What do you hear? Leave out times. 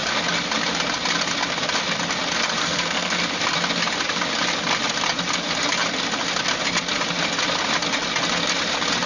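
Heavy rain shower falling steadily: a loud, dense hiss of countless drops striking roof and ledge.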